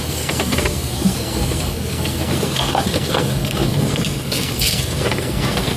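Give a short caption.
2001 Toyota Tundra 4x4 running steadily while driving off-road, heard from inside the cab, with scattered clicks, knocks and rattles as it moves over rough, grassy ground.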